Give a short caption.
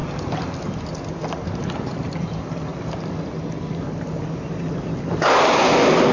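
Blue whale blowing at the surface.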